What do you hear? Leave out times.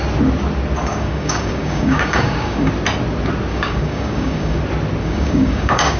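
Light, irregular clicks and taps of small engine parts and tools being handled on a workbench, over a faint steady low hum.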